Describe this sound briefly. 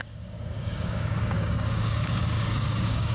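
Claas Lexion 430 combine harvester running under load while harvesting maize with its corn header.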